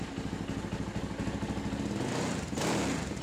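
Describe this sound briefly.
Polaris Outlaw 525 ATV's single-cylinder four-stroke engine idling through Pure Polaris dual slip-on exhausts with the quiet cores fitted.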